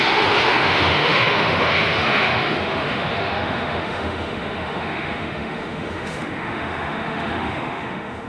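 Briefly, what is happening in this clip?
A Beriev Be-200 amphibian's twin turbofan engines in a low flypast.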